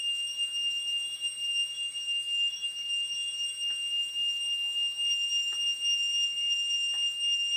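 Steady, high-pitched insect drone holding one unbroken tone, with a few faint clicks about halfway through and near the end.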